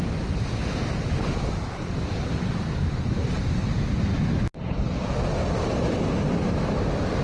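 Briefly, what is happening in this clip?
Heavy storm surf: big waves breaking and washing up a sandy beach in a continuous rushing roar, mixed with strong wind buffeting the microphone.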